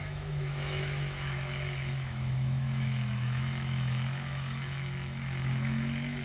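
Lifted mud truck's engine running steadily at a constant speed, a loud, even drone with no revving.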